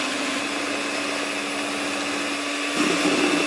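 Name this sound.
hand mixer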